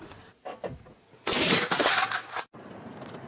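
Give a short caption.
A car tyre rolling over and crushing objects on asphalt.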